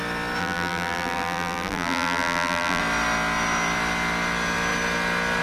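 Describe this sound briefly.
Aston Martin V8 Vantage GTE race car's V8 engine accelerating hard through the gears.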